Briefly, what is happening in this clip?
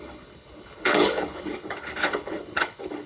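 Fuel petcock sediment bowl being unscrewed by hand.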